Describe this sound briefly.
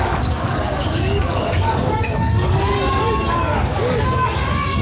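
Basketball dribbling on a hardwood gym floor, with sneakers squeaking and voices shouting, all echoing in a large gymnasium.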